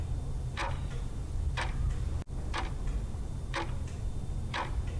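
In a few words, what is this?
clock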